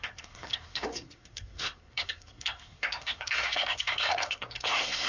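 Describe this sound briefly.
Scattered light clicks and knocks of things being handled.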